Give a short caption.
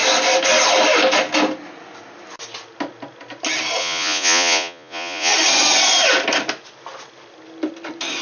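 Cordless drill-driver driving three long wood screws into kitchen cabinet sides, one after another.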